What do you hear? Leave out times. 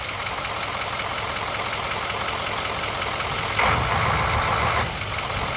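Utility bucket truck's engine running to power the hydraulic boom and material-handler arm.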